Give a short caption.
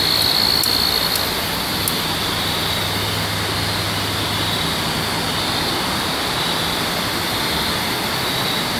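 Steady rush of flowing river water under a thin, steady high tone, with scattered clicks and rattles of fishing gear being handled.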